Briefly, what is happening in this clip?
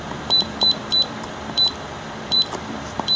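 Handheld iCarsoft i930 diagnostic scan tool beeping at each key press while its buttons are worked to scroll through menus.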